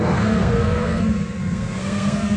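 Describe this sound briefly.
Onboard sound of a 5-inch FPV quadcopter's brushless motors and propellers whining.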